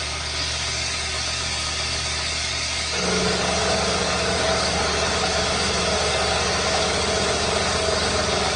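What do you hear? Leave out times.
Metal lathe running while turning down a small hot-rolled steel crankshaft journal between centres: a steady motor and gear hum.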